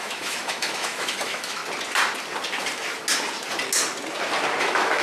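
Steady echoing din in a stadium players' tunnel as footballers walk through it, broken by three sharp cracks about two, three and four seconds in.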